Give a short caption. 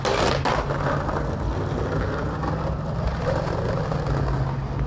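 Skateboard grinding along a stone ledge with a loud scraping rush.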